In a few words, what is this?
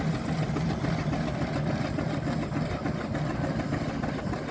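steam traction engine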